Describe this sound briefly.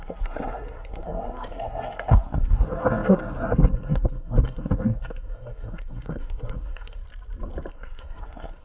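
Water sloshing and gurgling around a camera held underwater while snorkeling, muffled, with irregular low surges and thumps over a steady rush.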